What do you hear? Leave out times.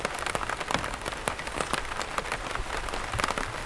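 Light rain falling on an umbrella, a dense run of small drops ticking.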